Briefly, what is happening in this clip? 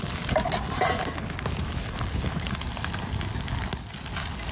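Wood campfire burning with a steady hiss and sharp crackling pops scattered throughout.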